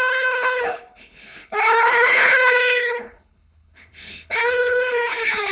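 A toddler crying around a pacifier: three long wails of a second or more each, with short pauses between, the last falling in pitch as it ends.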